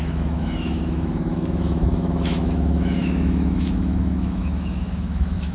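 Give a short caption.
Outdoor yard ambience: a steady low mechanical hum, with scattered faint bird chirps and high insect-like clicks.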